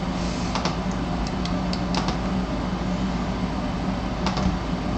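A few faint, sharp clicks of a computer keyboard and mouse, spread unevenly over several seconds, with a low steady electrical hum underneath.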